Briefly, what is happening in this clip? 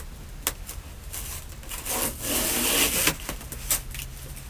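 A cardboard shipping box being torn open by hand: the tear strip and flaps ripping and rubbing.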